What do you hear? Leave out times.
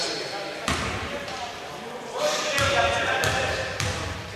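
Basketball bouncing on a hardwood court, repeated short thuds that echo in a large indoor hall, with voices calling out over them.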